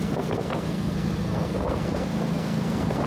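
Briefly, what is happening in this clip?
Side-by-side utility vehicle driving on a dirt road, its engine running with a steady hum, and wind buffeting the microphone.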